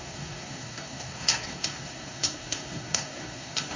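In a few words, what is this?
dog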